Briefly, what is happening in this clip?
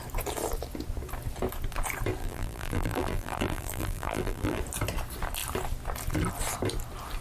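Close-miked chewing and wet mouth clicks of two people eating curry and rice by hand, many short clicks and smacks throughout.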